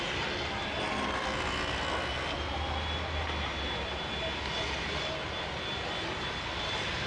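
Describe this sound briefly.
A steady engine drone under a thin high whine that wavers slightly in pitch.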